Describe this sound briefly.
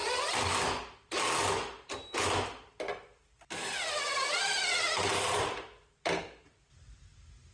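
A small power tool's motor run in six bursts.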